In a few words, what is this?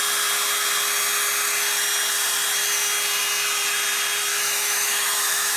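hair dryer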